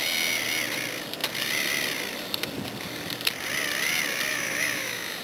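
Small electric K'nex motor whining through plastic gears and track links, its pitch wavering up and down as the load changes, with three sharp clicks along the way.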